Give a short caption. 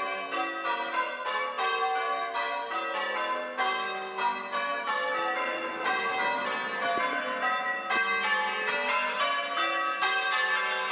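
Church tower bells being rung in change ringing.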